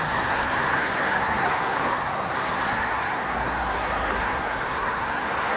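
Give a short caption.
Steady traffic noise from a busy multi-lane motorway, a continuous rushing of tyres and engines that swells slightly a few times as vehicles pass.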